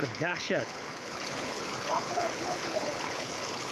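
Heavy rain falling steadily onto flooded, puddled ground: an even, unbroken hiss of rain.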